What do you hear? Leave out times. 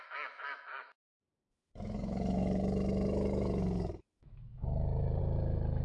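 A mallard hen gives a quick run of about seven quacks. After a short pause come two long, low bellows from an American bison bull roaring.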